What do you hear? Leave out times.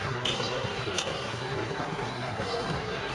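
Basketball game in a gymnasium: a basketball bouncing on the hardwood floor and sneakers giving short high squeaks, over players' shouts and chatter echoing in the hall.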